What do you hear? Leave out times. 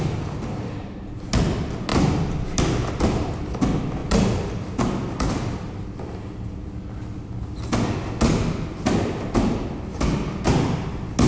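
A 9 kg medicine ball thrown back and forth at a fast pace.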